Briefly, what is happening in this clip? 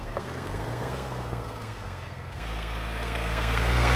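Car driving.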